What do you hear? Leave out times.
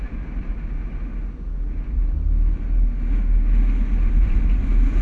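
A 4x4 driving over sand dunes: engine and tyre noise under a heavy, fluctuating low rumble of wind buffeting the microphone.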